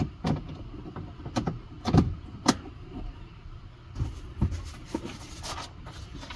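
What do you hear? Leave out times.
Plastic clicks and knocks as the cabin air filter access cover behind a 2023 Kia Niro's glove box is pressed and snapped into place.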